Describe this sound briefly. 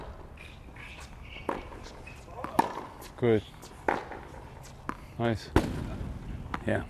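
Tennis rally on a hard court.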